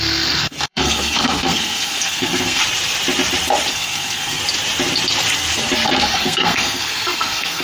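Sliced onions frying in hot oil in an aluminium pot, a steady sizzle, with a wooden spoon stirring and knocking against the pot, more loudly near the end. The sound cuts out briefly about half a second in.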